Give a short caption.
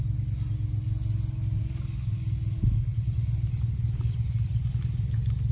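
Hand crimping tool squeezed shut on a butt splice connector.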